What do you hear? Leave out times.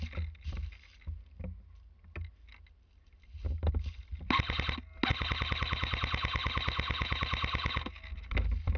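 Airsoft gun firing long strings of rapid, evenly spaced shots. Two stretches of louder rushing noise come in between the strings of shots, over a steady low rumble.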